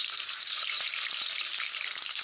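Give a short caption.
Sliced onion sizzling and crackling in hot oil in a metal kadai, with a metal spatula scraping and clicking against the pan as it is stirred.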